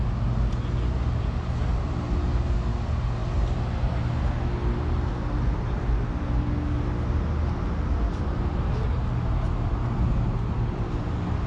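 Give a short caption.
An engine idling steadily: a low, even rumble with a steady hum.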